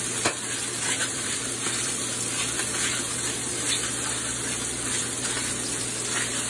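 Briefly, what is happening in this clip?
Ribeye steaks sizzling steadily in a very hot cast iron pan, with small crackles throughout, over a low steady hum.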